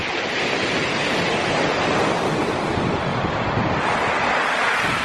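Sea waves breaking and washing up a steep shingle beach at high tide, a steady rushing surf that swells twice as the water surges over the shingle bank.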